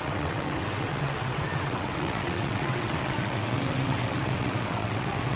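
Steady rushing outdoor background noise, even throughout, with no distinct events.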